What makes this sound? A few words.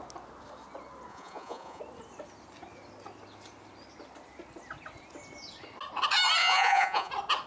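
rooster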